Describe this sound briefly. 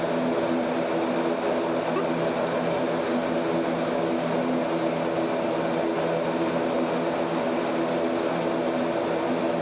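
ATR 42 twin turboprop engines and propellers running with a steady, even hum, heard from inside the cockpit as the aircraft rolls along the runway.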